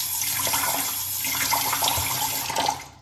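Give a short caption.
Bathroom tap running into a sink while the face is rinsed off after a shave.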